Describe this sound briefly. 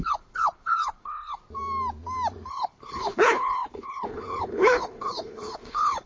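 Different animal calls one after another.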